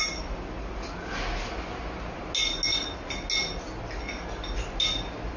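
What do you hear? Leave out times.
Chopsticks clinking against ceramic bowls: a string of sharp, ringing clinks at irregular intervals.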